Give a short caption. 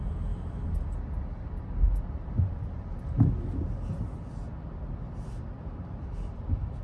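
Steady low engine and tyre noise inside a car moving slowly on a wet road.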